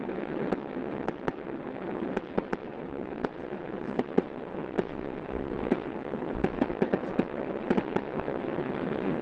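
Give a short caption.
Fireworks crackling: a dense, unbroken stream of sharp pops and snaps over a steady rushing noise.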